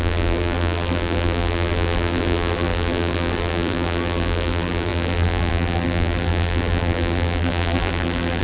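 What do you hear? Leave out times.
Derecho storm wind with heavy driving rain, a steady loud rush, with gusts buffeting the microphone in low rumbles.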